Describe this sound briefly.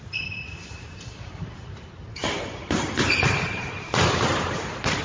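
Boxing gloves smacking as two people spar.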